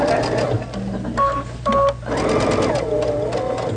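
Electric sewing machine stitching a seam through quilt fabric, running quietly with its speed varying. Two short beeps come about one and a half seconds in.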